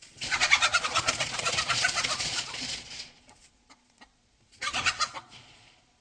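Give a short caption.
Chicken in alarm inside a small wooden coop, squawking and beating its wings against the coop as a bobcat rears against the wire door.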